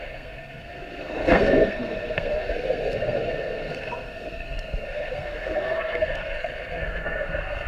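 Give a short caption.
Churning, bubbling pool water heard underwater, a muffled rush and gurgle.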